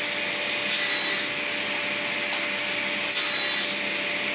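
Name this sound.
table saw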